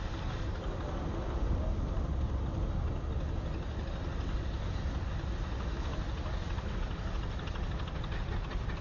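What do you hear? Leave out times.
Case 150 hp steam traction engine working under heavy load on a prony brake, its exhaust beating in a fast, even rhythm together with the run of the lively flat drive belt.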